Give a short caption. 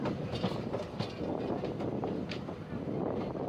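Indian Railways passenger coach rolling slowly along the track, heard from the coach's window: a steady rumble of wheels on rail, broken by irregular clicks and clacks as the wheels pass over rail joints and pointwork.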